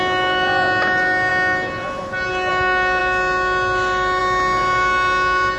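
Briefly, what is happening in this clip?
Vehicle horns sounding in long held blasts, at least two at different pitches.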